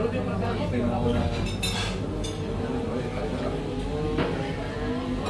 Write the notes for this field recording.
sunday lunch time, motorcycle race in the TV